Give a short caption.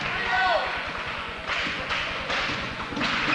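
Game sounds in a school gym: a basketball being dribbled on the hardwood court and short squeaks of sneakers on the floor, over crowd voices echoing in the hall.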